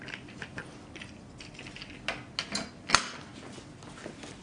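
Metal clinks and knocks as a steel U-type hook and wheel plate are fitted against the sheet-metal fins of an Orpat oil heater: a few light clicks at first, then a cluster of sharper clinks past the middle, the loudest a little after three seconds in.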